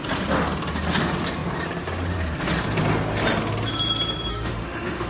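Puppies scuffling and play-fighting on a dirt floor, with scattered soft scuffs and knocks over a low steady background hum. About three and a half seconds in, a high ringing tone sounds for about a second, the loudest thing in the stretch.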